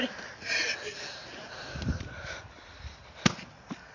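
A plastic water bottle landing on the ground with one sharp smack about three and a half seconds in, a failed flip.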